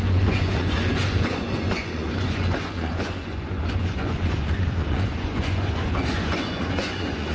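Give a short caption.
Covered freight wagons rolling past close by, their wheels clacking steadily over the rail joints over a continuous rumble.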